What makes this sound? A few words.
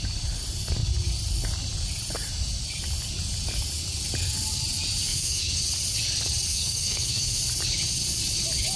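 insects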